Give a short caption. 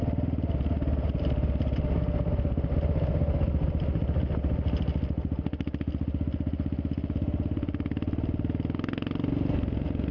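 Motorcycle engine running steadily at road speed while the bike rides over gravel, with the tyres crunching on the loose surface and a handful of brief louder clattering rushes.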